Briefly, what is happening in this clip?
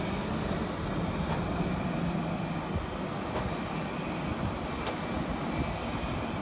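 Steady machine running noise with a faint high whine, and now and then a short metallic click, as when steel collars and rods are handled and adjusted.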